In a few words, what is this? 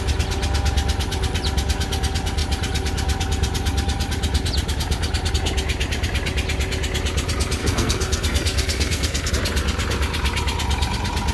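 tractor engine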